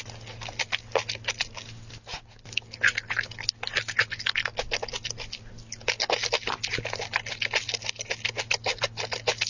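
Close-miked eating sounds: a person chewing, with dense, quick wet mouth clicks and smacks, over a steady low hum.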